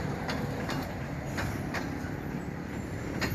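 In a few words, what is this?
freight train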